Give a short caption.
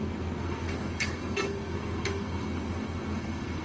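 Street-food stall kitchen: metal utensils clanking with a ringing note over a steady low hum and background voices.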